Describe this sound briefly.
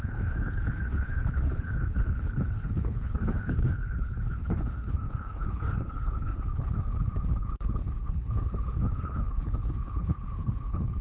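Honda CRF1100L Africa Twin's parallel-twin engine running under way over a steady low rumble.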